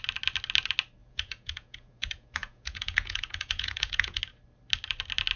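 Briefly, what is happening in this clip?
Fast typing on a custom TKL mechanical keyboard with Krytox 205g0-lubed Alpaca V2 linear switches on a 1.5 mm POM plate, in runs of rapid key presses broken by short pauses. The bottom-out is soft and lower pitched, from the flexing POM plate.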